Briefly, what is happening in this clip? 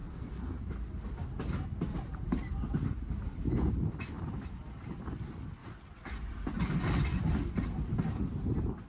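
Passenger train rolling along the track, heard from aboard: a steady low rumble of the wheels with irregular clicks and clacks over the rails.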